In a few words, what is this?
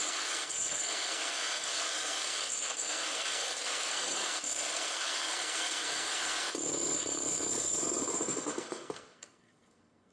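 demolition hammer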